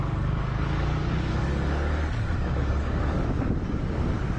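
Motorcycle engine running as the bike accelerates up to road speed, with wind noise on the microphone.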